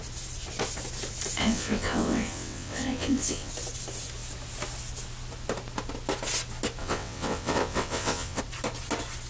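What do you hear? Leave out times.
A metal colored-pencil tin being handled and opened, with a run of small clicks and taps from the lid and the pencils shifting inside.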